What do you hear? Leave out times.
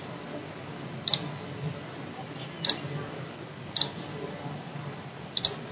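Computer mouse button clicking, about seven faint clicks spaced unevenly, some heard as a quick double tick, over near-silent room tone.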